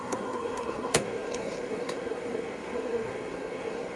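Steady audio test tones from a two-tone generator over a low hiss. About a second in there is a sharp click, and the upper tone jumps to a higher pitch; a few faint clicks follow.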